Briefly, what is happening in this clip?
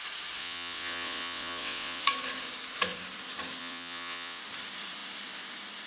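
Chicken pieces and chopped onion frying in hot oil in a pan, a steady sizzle, with scattered short clicks and scrapes of a wooden spatula against the pan as the pieces are stirred.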